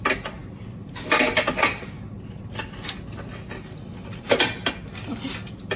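Scattered clicks and knocks of a metal rotisserie spit and its forks bumping against a plastic air fryer basket as a whole chicken is fitted into it by hand, over a low steady hum.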